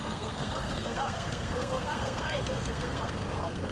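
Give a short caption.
Several vintage Vespa scooter engines running under load as the scooters climb a steep hill.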